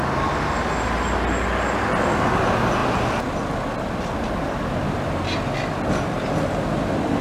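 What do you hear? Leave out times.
Old tram running on street rails: a steady rumble of wheels and running gear, with a run of sharp clicks and knocks as the wheels pass over rail joints and points.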